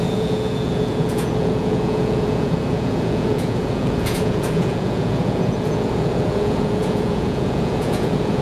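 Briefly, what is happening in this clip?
Drivetrain of a 1994 TMC RTS bus, a Detroit Diesel Series 50 engine with an Allison VR-731 transmission, heard from inside the cabin while the bus drives.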